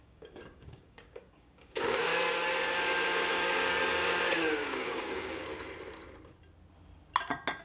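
Glass-jar countertop blender switched on about one and a half seconds in, its motor running steadily while it mixes powdered sugar into ground almonds, then switched off and winding down with falling pitch. A few light clicks and clatter near the end.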